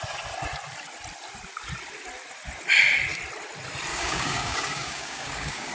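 Gusty sea wind buffeting the microphone in low rumbling gusts, with a short burst of hiss about three seconds in and a steadier rushing noise after it.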